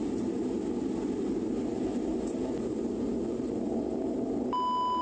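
Steady road and engine rumble inside a van's cabin while driving at highway speed. Near the end, a steady high-pitched beep sounds for under a second.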